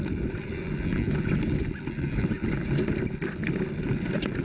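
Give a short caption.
Off-road vehicle's engine running steadily as it drives along a rough forest track, with scattered knocks and rattles as it goes over bumps.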